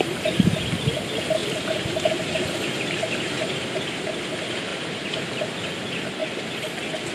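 Outdoor animal calls: a string of short low notes repeating a few times a second, with scattered higher chirps, over a steady background hiss. A few low thumps come in the first second.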